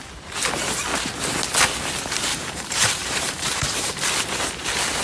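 Footsteps crunching through dry leaves and brush, irregular crackling steps, with one sharp, much louder snap about three and a half seconds in.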